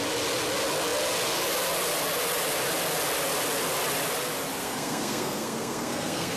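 A pack of dirt late model race cars with V8 engines accelerating through a turn, a loud, dense blend of many engines at once. The sound eases slightly about four and a half seconds in as most of the field moves on.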